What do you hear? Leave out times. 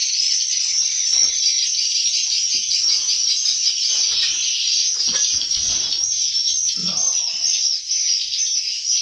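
Dense, continuous high-pitched chirping and twittering of many swiftlets inside a swiftlet nesting house.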